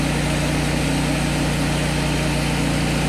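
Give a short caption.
Wood-Mizer LT40 band sawmill running steadily under load as its bandsaw blade cuts through a large pecan log, the engine's hum under the hiss of the cut.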